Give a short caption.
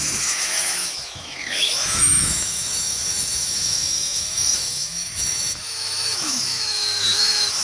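A hand-held rotary die grinder grinding down a weld on a metal part, its high whine wavering in pitch as the bit bites and eases off.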